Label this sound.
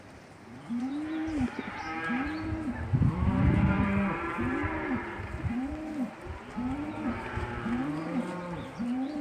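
cattle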